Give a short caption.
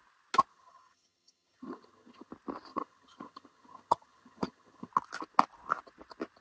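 Close-up crunching and chewing of dry white chalky blocks, bitten off and ground between the teeth in dense, irregular crisp crunches with short pauses.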